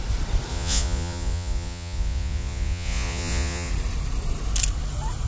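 Wind noise on the microphone over the wash of small waves breaking on a sandy shore, the surf swelling briefly about two-thirds of the way through. Two short sharp clicks, about a second in and near the end.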